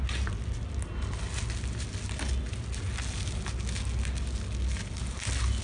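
Plastic bubble wrap crinkling and crackling as it is cut and pulled open by hand, with scattered sharp crackles, the loudest about five seconds in.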